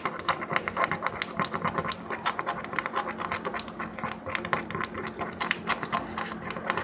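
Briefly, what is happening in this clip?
Wooden stick stirring salt into shampoo in a small glass jar.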